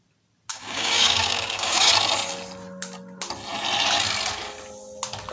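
Small electric motor and gears of a remote-control toy car whirring in bursts as it is driven, starting about half a second in.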